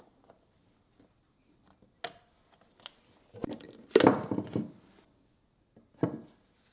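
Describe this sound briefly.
Food storage containers and their snap-on lids handled and set down on a wooden table: a handful of separate knocks and clatters.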